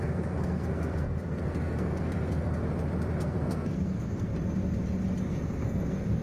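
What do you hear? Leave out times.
Diesel locomotive engine running steadily in a high throttle notch, with a loud low drone and the rush and rattle of the moving train.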